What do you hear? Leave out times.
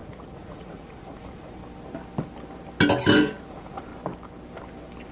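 Java macaque handling and chewing food from a dish, with faint scattered clicks.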